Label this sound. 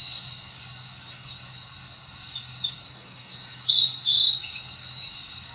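chirps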